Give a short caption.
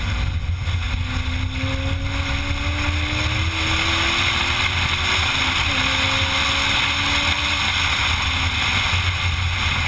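Sports car engine under track driving, its note climbing in pitch and dropping back several times as the car accelerates and lifts or shifts, buried under heavy wind and road noise on a camera mounted outside the car.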